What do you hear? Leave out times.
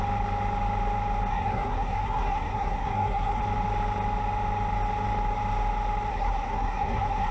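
Motorcycle cruising at steady speed on the open road.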